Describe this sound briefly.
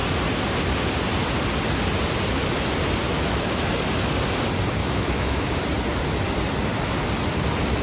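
The Rhine Falls: a loud, steady rush of whitewater pouring over the falls and through the rapids below.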